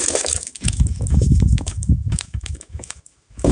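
Plastic handling noise from a removed car headlamp assembly: scattered clicks and crinkling over a low rumble, with a sharper, louder crackle near the end.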